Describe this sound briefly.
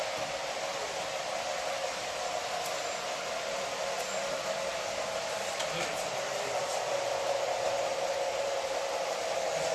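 S scale model train running on the layout.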